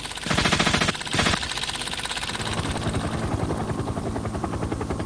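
Two short, loud bursts of noise, then from about two and a half seconds in a helicopter running steadily, its rotor and engine making a fast, even pulsing over a low hum.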